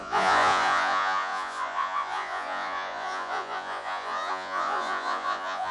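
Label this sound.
laughter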